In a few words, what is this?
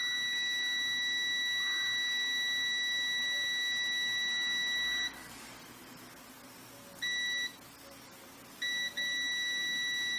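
multimeter beeper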